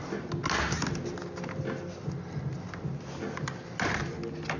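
Plastic snap clips of an HP Pavilion 15 laptop's bottom case popping loose as a plastic pry bar is worked along its back edge: two sharp clicks, about a second in and near the end, with fainter ticks between.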